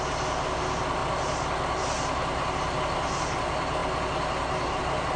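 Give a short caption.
Diesel limited-express railcar running, its engine a steady drone heard from inside the driver's cab.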